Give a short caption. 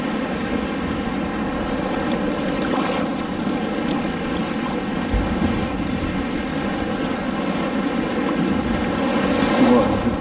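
Shallow seawater swishing and washing around the legs of someone wading, under a faint steady drone.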